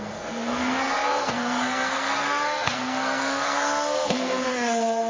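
Rally car engine accelerating hard toward the listener, the revs climbing and then dropping sharply at each of three upshifts about a second and a half apart, with a short crack at each shift. It then holds nearly steady revs near the end.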